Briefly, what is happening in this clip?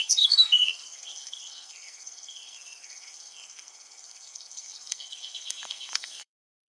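Male Eurasian blackcap singing.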